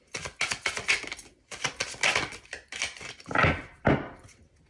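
Tarot cards being handled and set down on a table: an irregular run of light clicks and taps, with two duller knocks about three and a half and four seconds in.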